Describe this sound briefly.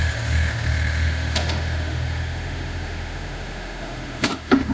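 Komatsu PC30UU mini excavator's diesel engine running steadily while it digs.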